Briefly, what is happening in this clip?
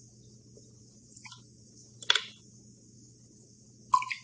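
A few light plastic clicks and taps, five or six at irregular intervals, one with a brief ringing tap, as a plastic vinegar bottle and a plastic measuring spoon are handled over a glass measuring cup.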